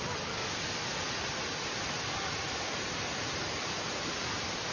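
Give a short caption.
Rushing water of a river at a waterfall: a steady, even rush with no breaks.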